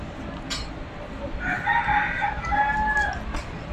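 A rooster crowing once in the background, beginning about one and a half seconds in and lasting nearly two seconds, ending on a held note that drops away. A single sharp click comes just before it.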